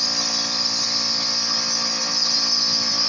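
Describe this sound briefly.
Pressure washer running with a steady hum while its wand sprays a high-pressure water jet onto brick patio pavers.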